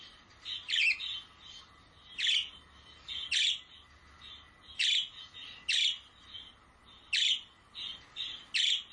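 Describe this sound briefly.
Budgerigars chirping.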